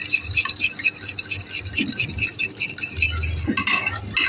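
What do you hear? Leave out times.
A metal fork whisking an egg-and-milk mixture in a rectangular dish, its tines clicking and scraping rapidly against the dish.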